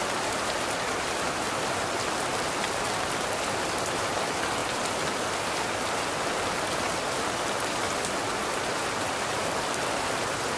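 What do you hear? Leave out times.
Steady rain falling.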